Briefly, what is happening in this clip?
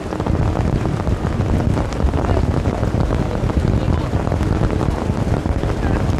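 Steady rain falling, heard as a dense, even crackle of drops.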